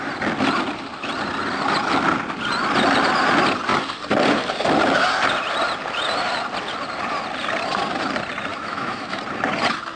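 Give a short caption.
Electric RC short-course truck (Team Associated SC10 with a brushed Kyosho Le Mans 240ST motor) running on a dirt track, its motor and drivetrain swelling and fading with the throttle. There are a few sharp knocks along the way.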